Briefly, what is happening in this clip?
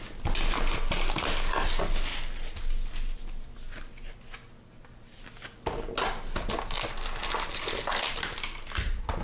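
Trading cards clicking and sliding against each other as they are sorted.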